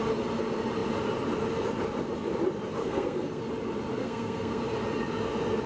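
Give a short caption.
A long train of empty iron-ore wagons rolling fast past, a steady loud rumble of wheels on rail with a continuous ringing tone over it.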